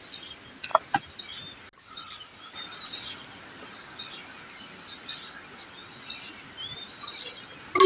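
A steady high insect drone with faint bird chirps, broken by two light clicks about half a second in. Near the end comes one sharper, louder knock of a bamboo tube being handled against the ground.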